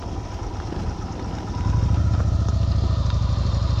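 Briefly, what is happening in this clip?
Motorcycle engine running steadily under way.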